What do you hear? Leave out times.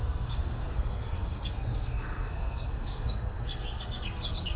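Small songbirds singing repeated quick chirping phrases.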